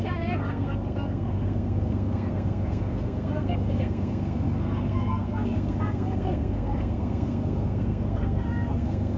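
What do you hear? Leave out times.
River boat's engine running steadily with a constant low drone, under the chatter of passengers' voices.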